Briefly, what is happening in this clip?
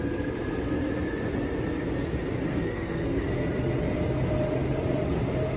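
Incheon Subway Line 1 train heard from inside the car as it gathers speed.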